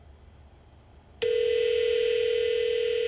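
Telephone ringback tone heard over the line: one steady ring of about two seconds, starting about one and a half seconds in and cutting off sharply. It signals that the called phone is ringing and has not yet been answered.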